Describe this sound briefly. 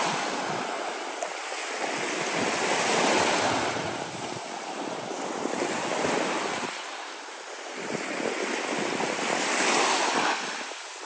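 Small Gulf of Mexico waves breaking and washing up a sand beach.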